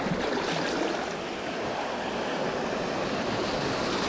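Surf washing and breaking on an ocean beach, a steady rushing noise, with wind buffeting the microphone.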